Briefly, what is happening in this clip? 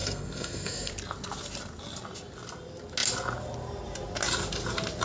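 Small screwdriver driving screws back into the plastic back cover of a round LED panel light: scattered light clicks and taps of the metal tip on screw heads and plastic housing.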